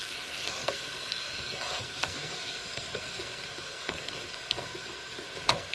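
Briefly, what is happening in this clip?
Chicken pieces browning in a stainless steel skillet, a steady sizzle of frying, with sharp clicks and scrapes of a metal fork and spoon against the pan as the pieces are flipped, about half a dozen times.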